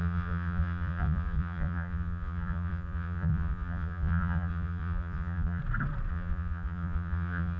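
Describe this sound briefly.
Steady wind and water noise aboard a small fishing boat.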